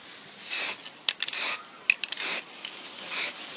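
Aerosol can of acrylic spray paint giving five short hissing bursts, each about a quarter of a second, just under a second apart, with faint clicks between them. This is light dusting of paint onto a model.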